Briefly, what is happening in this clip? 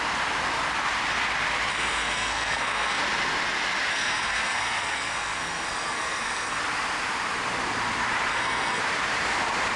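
A small stream running: a steady rushing hiss that swells and eases slowly, with three brief sharp clicks scattered through it.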